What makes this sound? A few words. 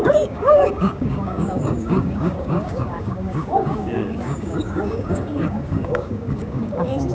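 dog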